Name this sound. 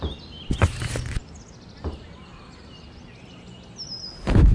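footsteps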